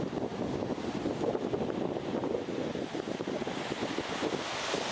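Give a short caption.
Strong wind gusting over the microphone, with Atlantic surf breaking in the background.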